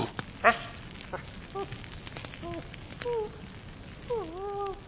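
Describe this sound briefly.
A dog whimpering.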